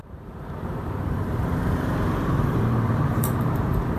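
A steady low background rumble fades in over the first second. A single faint metallic snip of hair-cutting scissors comes about three and a half seconds in.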